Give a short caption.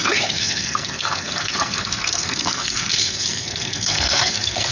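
Water running steadily from an open wall tap and splashing onto a concrete floor and steel utensils, with occasional sharp clinks of steel dishes being handled.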